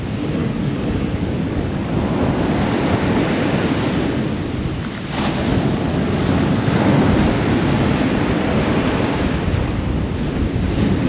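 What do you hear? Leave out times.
Ocean surf.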